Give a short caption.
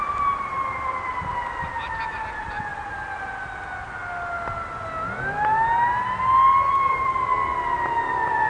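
Emergency vehicle siren in a slow wail.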